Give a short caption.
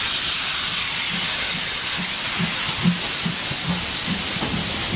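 Steam locomotive letting off steam: a loud, steady hiss throughout.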